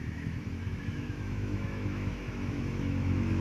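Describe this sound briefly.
A motor vehicle's engine running at a steady pitch, growing gradually louder.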